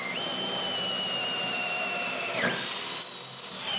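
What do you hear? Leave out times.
Cordless drill motor whining steadily under load as a brad point bit bores through a wooden tenon.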